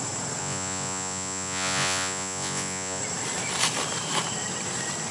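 Steady high-pitched insect drone, a single thin tone held throughout. A brief swell of noise comes about two seconds in, and a few faint clicks near four seconds.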